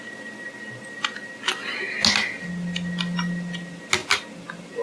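Sharp clicks of a computer mouse and keyboard, a few singly and then a loud pair a little past two seconds in and another pair about four seconds in. A brief low hum sounds for about a second just after the loud pair.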